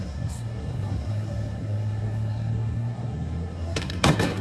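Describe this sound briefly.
Steady low mechanical rumble with a few sharp metal clinks from ladle and bowls.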